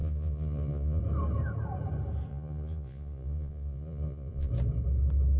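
Dramatic background score: a low rumbling drone that swells near the end, with a few faint falling tones and scattered soft clicks.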